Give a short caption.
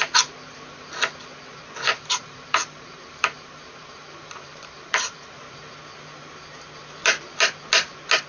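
Kitchen knife dicing a tomato on a wooden cutting board.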